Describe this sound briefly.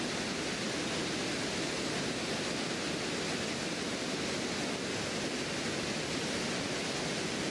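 White water pouring over a stone weir and rushing on down the river: a steady, unbroken rush of falling water.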